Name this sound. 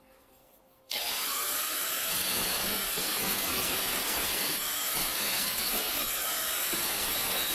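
angle grinder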